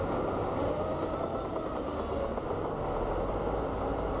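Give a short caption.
Heavy diesel earthmoving machinery running steadily under load, its engine pitch shifting up and down.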